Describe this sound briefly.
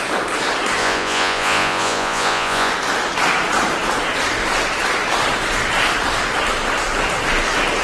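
Audience applauding in a concert hall.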